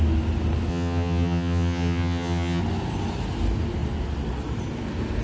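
Street traffic at a city intersection: a steady low rumble of passing vehicles.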